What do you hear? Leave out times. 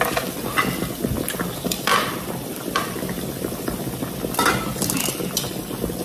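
Steady sizzling and bubbling from an electric grill plate with a hotpot in its centre, cooking chicken and soup. A handful of sharp clinks from metal tongs on the plate break through.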